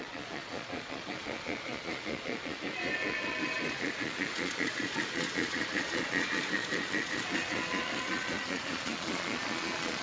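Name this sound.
model train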